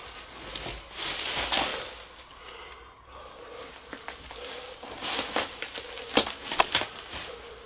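Footsteps and handling crunching over loose brick rubble and debris: irregular scrapes and sharp cracks, with a rustling stretch about a second in and a cluster of sharp cracks past the middle.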